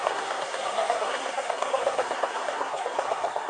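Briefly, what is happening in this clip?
A hi-rail pickup truck, a road truck riding the rails on its guide wheels, drives past along the track.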